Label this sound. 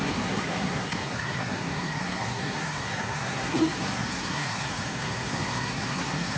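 garden tractor engine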